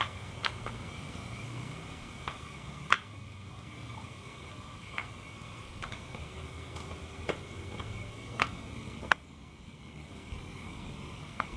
Tainan century-old wooden clogs store府城木屐百年老店 - Walking with wooden clogs
Customer walking with wooden clogs. 木屐踩踏聲